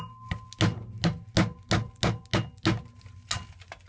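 A hammer tapping the rubber hub seal of a VW T3 Vanagon into the wheel hub: a quick, even run of strikes, about three a second, that stops about three and a half seconds in. The first strike leaves a brief ringing tone.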